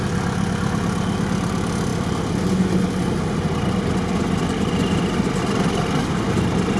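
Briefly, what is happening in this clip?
Off-road vehicle engine idling steadily.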